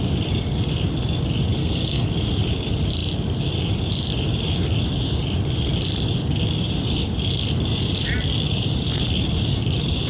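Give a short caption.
Steady high-pitched chorus of insects chirring at dusk, over a low rumble, with scattered short crackles and rustles in leaf litter.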